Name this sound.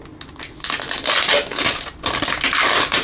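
plastic film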